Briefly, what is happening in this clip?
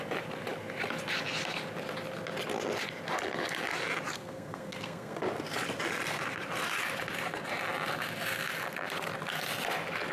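Cardboard carton being torn open along its perforated strip and its flaps bent back: irregular rips, scrapes and crackles of the paperboard under the hands.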